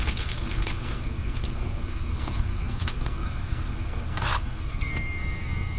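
Trading cards being handled and set down on a table: light clicks and rubbing of card stock, with one sharp tap about two and a half seconds in, over a steady low hum.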